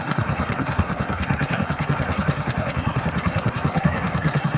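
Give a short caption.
Yamaha Ultramatic 450 quad bike's single-cylinder four-stroke engine idling steadily.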